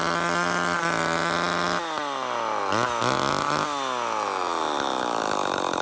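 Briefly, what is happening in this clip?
Old Remington two-stroke chainsaw being cold-started after four or five years unrun.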